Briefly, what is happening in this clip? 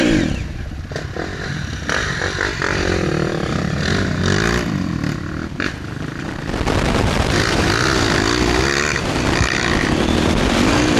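Dirt bike engine on a rough trail, revving up and falling back as the rider works the throttle, with the bike's clatter over the bumps.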